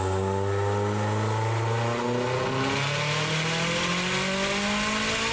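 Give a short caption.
Mitsubishi Evo X's turbocharged 2.0-litre four-cylinder (4B11T) with a Garrett G25-660 turbo, doing a full dyno pull on about 29–30 psi of boost. After a steady run low in the revs, the engine pitch rises and falls with a high whistle above it.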